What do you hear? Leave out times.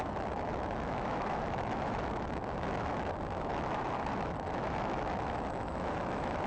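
Electric motor and propeller of a Predator Z-51 RC plane in flight, heard through its small onboard camera's microphone along with the rush of air: a steady, even noise.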